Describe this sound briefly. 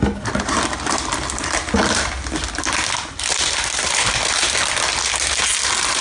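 Foil blind-bag packs of HeroClix miniatures crinkling and crackling irregularly as they are handled and opened.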